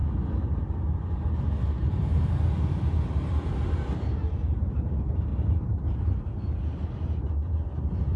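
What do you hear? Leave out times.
Freight train of covered hopper cars rolling slowly past, with its diesel locomotive working at the head end: a steady low rumble.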